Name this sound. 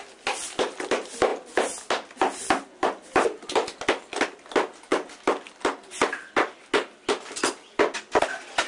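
chisel on clay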